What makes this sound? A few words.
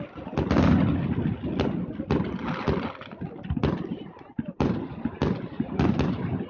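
fireworks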